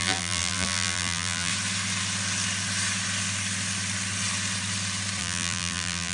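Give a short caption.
Garlic soup with potatoes sizzling in an earthenware cazuela: a dense, steady hiss that eases slightly as it goes on, with a steady low hum underneath.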